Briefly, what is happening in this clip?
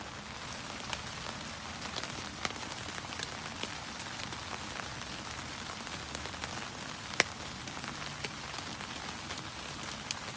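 Steady rain pattering on the fabric of a Luxe Twinpeak tent, heard from inside, with scattered small ticks and a few sharper single taps.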